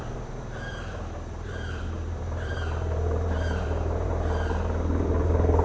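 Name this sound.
limpkin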